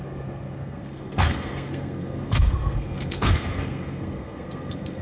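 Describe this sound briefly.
A pile of burning waste and tyres crackling.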